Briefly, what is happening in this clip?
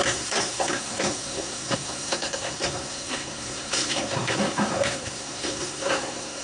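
Corn tortillas cooking on a comal over a gas burner: a faint steady sizzle with scattered taps and clicks as the tortillas are handled, laid down and turned by hand. A quick flurry of taps comes a little past the three-quarter mark.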